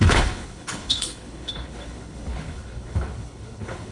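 Balcony door shutting with a thud just after the start, followed by a few faint knocks and clicks.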